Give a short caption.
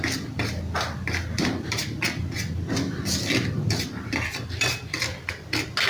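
Dry semolina and cornflour being mixed by hand in a stainless steel plate.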